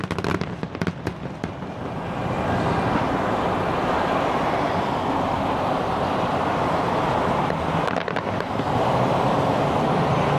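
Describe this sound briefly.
Fireworks finale.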